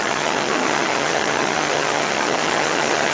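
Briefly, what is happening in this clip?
Creek water rushing steadily over rocks in a shallow riffle, a constant even wash.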